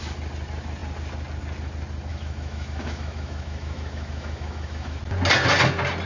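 Diesel engine of a Kato crawler excavator running steadily with an even low throb. About five seconds in it gets louder, with a burst of clattering and a higher whine on top.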